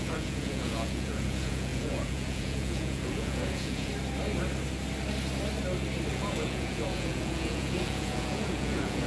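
Boat engine running steadily, a low even hum.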